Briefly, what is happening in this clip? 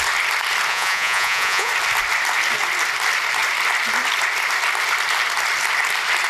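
Audience applauding steadily for about half a minute.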